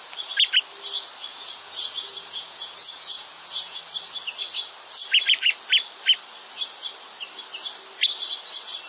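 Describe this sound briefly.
Many small songbirds chirping and twittering together in a steady high chatter, cut through by frequent sharp, downward-sweeping chirps, with a fast run of them late on.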